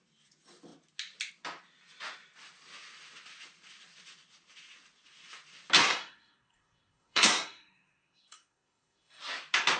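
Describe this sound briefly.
Metal parts knocking and clinking as they are handled and set down on a workbench: a string of separate knocks.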